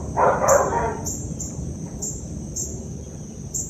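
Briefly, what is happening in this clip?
Birds calling outdoors.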